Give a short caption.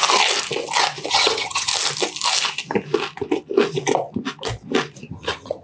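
Close-miked chewing and loud crunching of crispy deep-fried chicharon bulaklak (pork mesentery).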